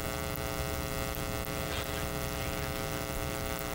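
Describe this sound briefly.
Steady electrical mains hum with a buzzy stack of overtones, at a low, even level.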